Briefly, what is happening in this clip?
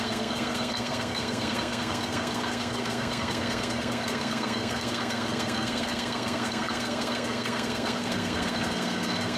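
Metal lathe running at slow speed under power feed for thread-cutting, a steady motor and gear hum with a thin high whine, while the threading tool takes a light pass on the rifle barrel.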